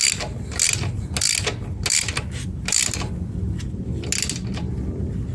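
Small low-clearance ratchet with a 9/16 socket clicking in about seven short strokes, roughly two every second and a half, with a longer pause before the last one, as a transmission dipstick is snugged down.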